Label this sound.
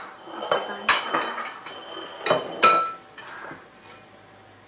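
kitchen utensils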